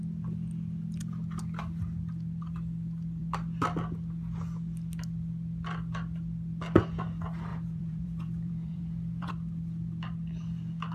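Scattered small clicks and taps of a die-cast toy monster truck being handled and turned in the fingers, over a steady low hum; the sharpest click comes about six and a half seconds in.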